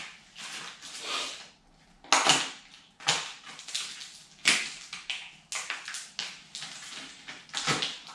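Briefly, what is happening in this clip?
Small plastic hardware bag crinkling and rustling as it is handled and opened, in many short, irregular crackles.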